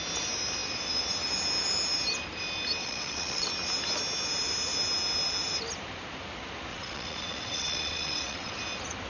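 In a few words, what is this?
RC car motor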